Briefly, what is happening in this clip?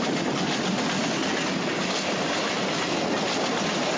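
Freight train cars rolling past close by: a loud, steady rumble of steel wheels on rail with rapid repeated clicks.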